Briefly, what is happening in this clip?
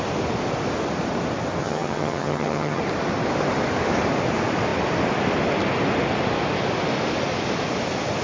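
Ocean surf breaking on a sandy beach.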